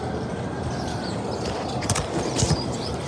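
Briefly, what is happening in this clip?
Large-scale garden railway trains rolling over brass track, a steady rumble with rhythmic clicking of the wheels over the rail joints.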